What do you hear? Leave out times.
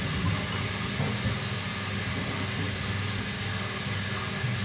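Kitchen tap running steadily into a stainless steel sink, the water hissing and splashing as a sponge works in the stream.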